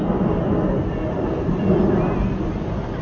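Steady low engine rumble of outdoor traffic, with faint voices behind it.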